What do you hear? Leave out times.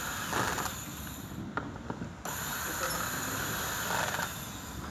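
Cordless drill-driver running in two steady bursts, driving screws into an office chair seat.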